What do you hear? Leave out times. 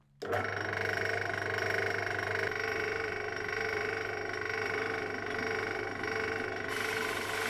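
Pillar drill switched on, its motor running with a steady hum, while an 86 mm toothed hole saw cuts through 18 mm plywood.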